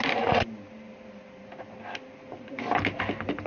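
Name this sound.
rice cooker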